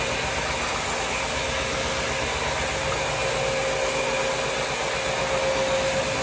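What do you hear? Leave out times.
Counter-rotating brush (CRB) floor machine running steadily, its brushes scrubbing wet stripping solution across a linoleum floor to lift old wax, with a steady whine over the motor noise.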